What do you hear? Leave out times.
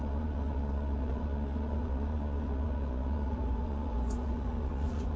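Steady low hum with several constant tones in it, like a running fan or appliance.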